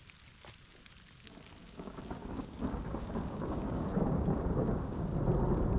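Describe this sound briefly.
Rain falling.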